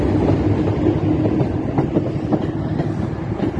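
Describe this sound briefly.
Historic passenger train with a steam locomotive passing close by on the station track.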